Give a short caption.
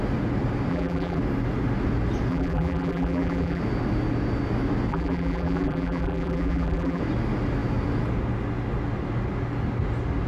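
R62A subway train standing at the platform with its equipment humming steadily.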